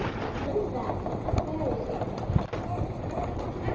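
Steady heavy rain falling, with children's voices faint in the background and a couple of soft knocks.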